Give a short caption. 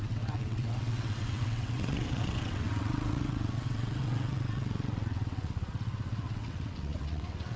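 Street traffic: motorcycle and motorized tricycle engines running close by in a steady low rumble.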